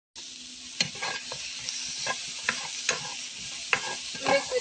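Brussels sprouts, broccoli and mushrooms sizzling in a frying pan while being stirred, the utensil scraping and clicking against the pan every half second to a second. The sound drops out for a moment at the very start.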